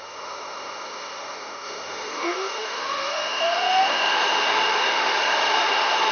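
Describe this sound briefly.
An electric motor on a frequency drive spins up a drill chuck: a click.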